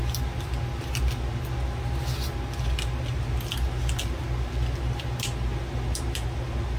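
Scattered light clicks and rustles of card stock and foam adhesive dimensionals being handled, over a steady low hum.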